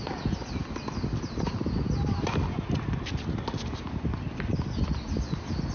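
Sharp, irregular hits of a doubles rally, with shoes squeaking on a court floor and footfalls thudding underneath.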